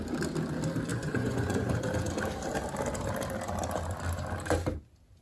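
Toy excavator rolling down a wooden ramp on its plastic crawler tracks: a steady, fast clatter for about five seconds. It ends with a single knock as the toy comes off the board, then stops.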